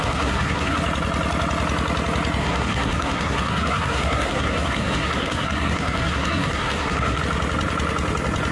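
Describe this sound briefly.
Kubota tractor's diesel engine running steadily while plowing.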